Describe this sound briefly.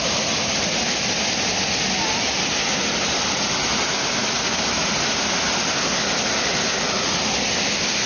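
Waterfall pouring over stepped rock ledges: a steady, even rush of falling water.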